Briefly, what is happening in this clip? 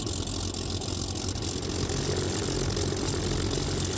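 Supermarine Spitfire's V12 piston engine idling on the ground.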